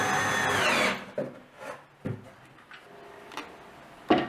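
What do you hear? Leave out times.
Cordless drill driving a screw into a pine frame rail: a click.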